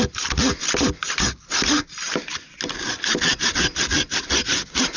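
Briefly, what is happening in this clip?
Hand saw cutting through a log in quick back-and-forth strokes, the teeth rasping steadily through the wood, with a few brief pauses.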